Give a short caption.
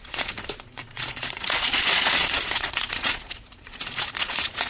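Clear plastic bags of building-brick parts crinkling and rustling as they are handled, in bursts.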